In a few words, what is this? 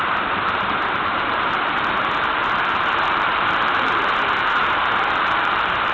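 model train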